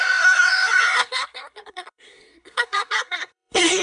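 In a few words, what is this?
child laughter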